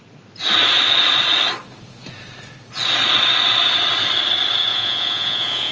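A man's loud, whistling breaths: one short breath, then after a brief pause a long one whose whistle slowly drops in pitch as it fades.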